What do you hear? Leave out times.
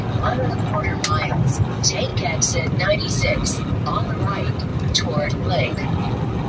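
Semi-truck's diesel engine and road noise running steadily inside the cab at highway speed.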